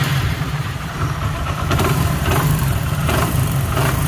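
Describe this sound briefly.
Hero Super Splendor's single-cylinder four-stroke engine starting and running with blips of the throttle, with a heavy hammer-like knocking throughout, a rumbling 'gadgad' rather than a light tick. The mechanic traces the knock to play in a loose crankshaft.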